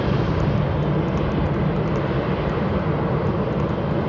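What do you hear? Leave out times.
Jet airliner engines heard across an airfield as a steady, even rumble.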